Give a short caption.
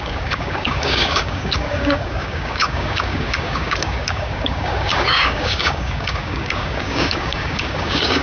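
Cooked sand lobster shell being cracked and peeled by hand and chewed, with many sharp, irregular clicks and crackles of shell and mouth sounds of eating.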